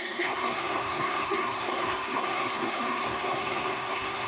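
KitchenAid stand mixer motor running steadily, driving the Fresh Prep slicer/shredder attachment as Gruyère cheese is pushed through the shredding cone. Its pitch shifts slightly about half a second in, then holds steady.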